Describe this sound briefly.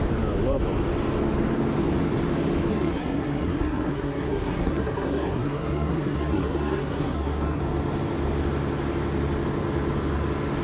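An engine running steadily at idle, a low even drone that holds one pitch throughout, with a few brief fainter sounds over it late on.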